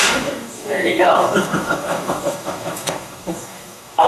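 A small blue bottle smashed with a hammer on a cinder block: one sharp crash right at the start, ringing briefly as it breaks.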